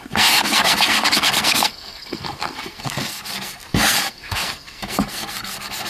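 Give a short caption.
Hand scrub brush scrubbing a plastic bath pan with soapy water, in irregular bursts of rubbing strokes.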